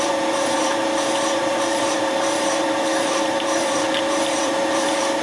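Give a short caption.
Milling machine running steadily with a constant hum, its spindle turning a Wohlhaupter UPA5 facing and boring head on the final boring pass through a plastic bearing seat.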